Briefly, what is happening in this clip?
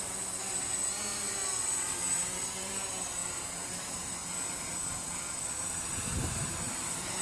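Witespy quadcopter's electric motors and propellers whining in flight, the pitch wavering up and down as the motors speed up and slow down to hold it steady in gusty wind.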